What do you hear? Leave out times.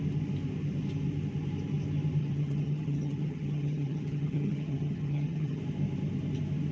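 Steady low rumble inside the cabin of a taxiing airliner, its engines at idle.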